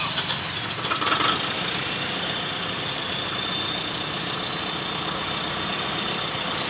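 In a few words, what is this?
tractor engine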